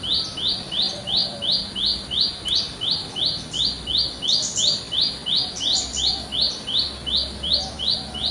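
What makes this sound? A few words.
bird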